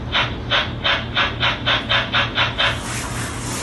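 Steam-train chuffing: about a dozen quick breathy puffs that speed up, then a soft, high steam-like hiss near the end.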